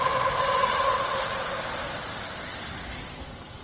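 Tesla Semi electric truck pulling away at low speed: a steady high whine over tyre and running noise, fading as the truck moves off.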